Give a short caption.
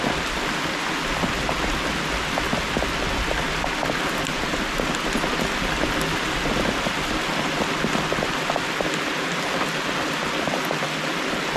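Steady rainfall, with many small ticks of individual drops landing close by.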